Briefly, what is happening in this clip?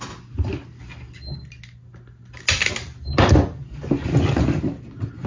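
Scattered clicks, taps and rustles of wire and small hand tools being handled against the plastic housing of a bug zapper.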